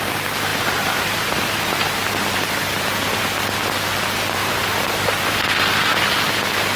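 Steady rain-like hiss with scattered faint crackles over a low hum.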